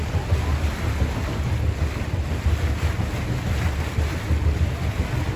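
Wind buffeting the microphone aboard a moving boat, a steady low rumble with the wash of water underneath.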